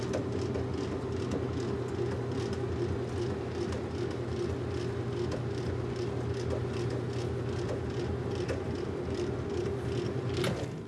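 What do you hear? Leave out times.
Washing machine running: a steady low hum with faint, regularly spaced ticks.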